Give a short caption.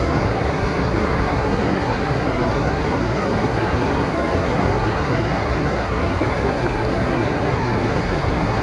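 River water rushing, a steady, unchanging rush of flowing water.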